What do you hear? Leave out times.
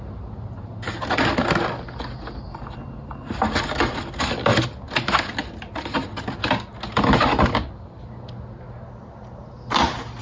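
Folded paper plates being handled and fitted together: several spells of paper rustling and scraping, broken by sharp clicks and taps.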